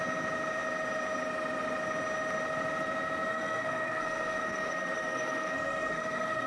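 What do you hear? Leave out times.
Helicopter running steadily, heard from on board: a constant high whine over an even rushing noise.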